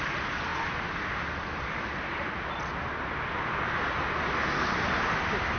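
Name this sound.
jet engine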